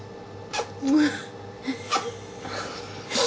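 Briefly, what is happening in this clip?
Scattered short mouth sounds: lip smacks of blown kisses and small puffs of breath.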